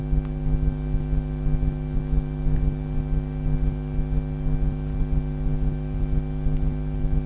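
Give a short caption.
Steady electrical hum with a stack of evenly spaced overtones.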